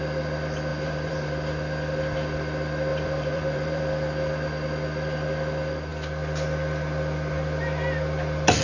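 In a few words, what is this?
stick welding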